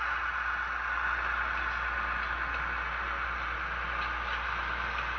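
Diesel prime mover sound from a SoundTraxx Tsunami 2 decoder, playing through the small speaker of an HO-scale GE 70-ton switcher as it rolls slowly along the track. The sound runs steadily, with a few faint ticks.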